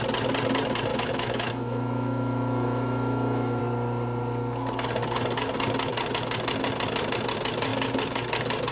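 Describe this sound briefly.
Industrial sewing machine stitching a seam through upholstery vinyl and fabric.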